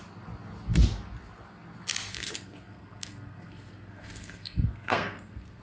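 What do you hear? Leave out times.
Scattered knocks and clicks of plastic toy construction trucks and their cardboard box being handled on a tiled floor.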